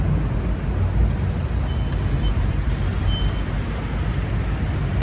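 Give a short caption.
Street traffic.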